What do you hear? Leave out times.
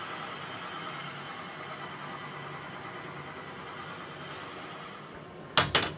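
A wood lathe running while a hand-held turning tool cuts the spinning wooden goblet blank, a steady hiss of cutting.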